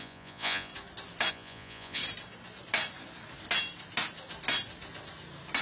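Hand hammer forging the red-hot end of a steel rod on a holed steel block used as an anvil: about eleven sharp metal-on-metal strikes at an uneven pace, each with a brief ring.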